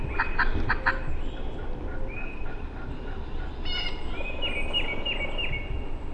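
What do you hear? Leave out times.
Wild turkey hen yelping.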